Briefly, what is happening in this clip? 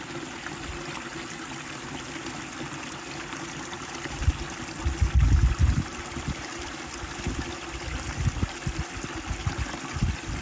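Steady rushing noise of flowing water.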